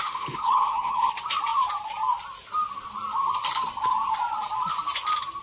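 Many zebra doves cooing at once, their overlapping calls merging into a continuous, wavering chorus, with scattered sharp clicks over the top.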